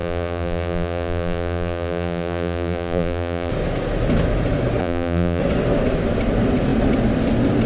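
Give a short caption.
Car cabin noise: a low, steady engine idle while stopped in traffic.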